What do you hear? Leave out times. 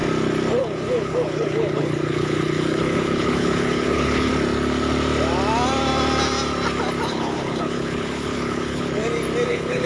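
Small ATV engine running steadily at a fairly even speed as the quad is ridden, with short, rising-and-falling voice sounds over it now and then.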